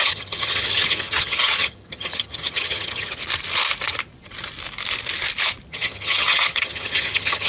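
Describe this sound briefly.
Glittery slime packed with small clear beads, squeezed and kneaded by hand, giving crunchy crackling in irregular bursts with short pauses between squeezes.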